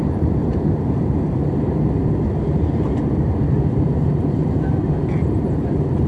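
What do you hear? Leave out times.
Steady cabin noise inside an Airbus A320 during descent: the low rumble of the engines and the air rushing past the fuselage.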